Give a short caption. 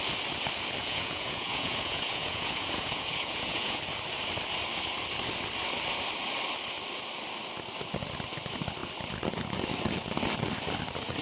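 Standard Fireworks 'Fountain of Knowledge' low-noise ground fountain spraying sparks with a steady hiss and crackle.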